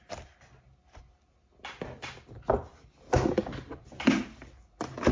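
Plastic ArtBin Sketchboard case being handled and shut: a few light clacks, then two louder knocks about a second apart.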